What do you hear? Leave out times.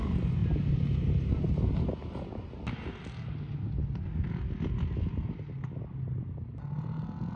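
Side-by-side UTV engines running and revving as they climb sand dunes. The pitch rises and falls, and the sound changes abruptly a couple of times.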